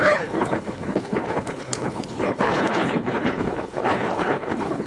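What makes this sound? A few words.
voices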